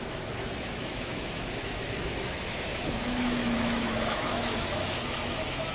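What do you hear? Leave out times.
Busy city street ambience: steady road traffic noise with passers-by talking.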